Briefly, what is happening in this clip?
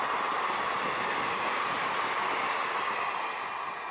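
Express passenger train passing at high speed.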